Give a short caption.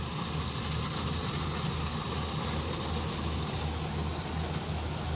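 Rice combine harvester running steadily as it cuts standing rice, heard up close beside its cutting header. Its diesel engine gives a loud, even, low pulsing drone.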